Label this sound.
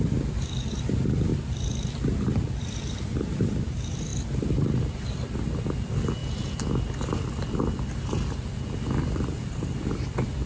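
cat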